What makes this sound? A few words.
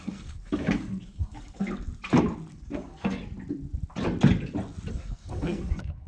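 shotgun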